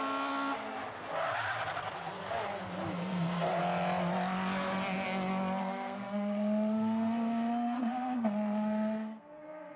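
Rally car engines revving hard at full throttle, pitch climbing and falling through gear changes, with tyre squeal as the cars corner. The level drops abruptly about nine seconds in.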